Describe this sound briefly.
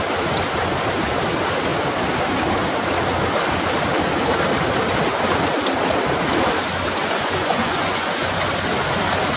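A fast-flowing rocky river running steadily, a continuous hiss of whitewater.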